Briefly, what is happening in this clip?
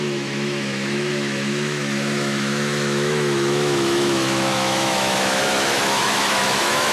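Super modified two-wheel-drive pulling truck's racing engine at full throttle while pulling the sled.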